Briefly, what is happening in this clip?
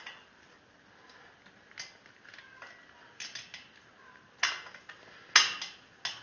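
Irregular small metallic clicks and clinks of pliers and a small steel pin being worked into place on an engine's piston assembly.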